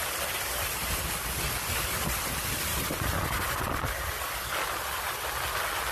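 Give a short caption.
Steady rushing of wind and water aboard a boat at sea, with a low rumble underneath.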